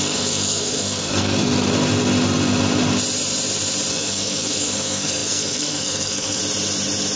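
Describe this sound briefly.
CNC wood lathe running, with the wooden blank spinning while a motor-driven cutting head machines it: a steady machine whine.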